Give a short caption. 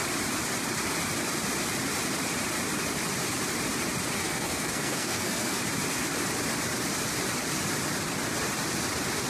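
Waterfall.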